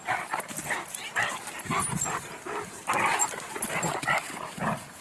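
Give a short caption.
Two Irish Wolfhounds, a puppy and an adult, play-wrestling, with bursts of dog vocal noises.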